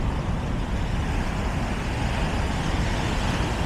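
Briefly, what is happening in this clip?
Surf breaking and washing up a black-sand and pebble shore.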